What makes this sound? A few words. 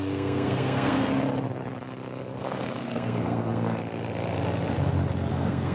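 siren, race car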